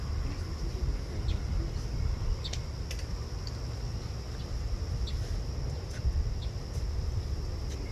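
A steady high-pitched insect chorus, typical of crickets, runs throughout over a low rumble, with a few faint scattered clicks.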